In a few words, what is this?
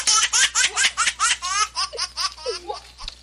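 laughter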